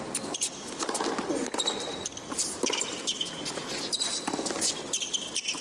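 Tennis rally on a hard court: sharp pops of racket strikes and ball bounces, about one every second, with a few short sneaker squeaks on the court surface in the middle.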